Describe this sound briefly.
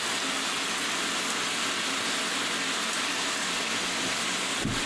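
White wine and lemon-juice pan sauce simmering in a stainless steel skillet: a steady, even sizzling hiss.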